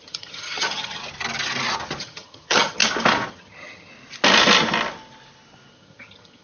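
A rustling scrape, then two sharp clattering knocks about a second and a half apart, the first followed by a few smaller knocks.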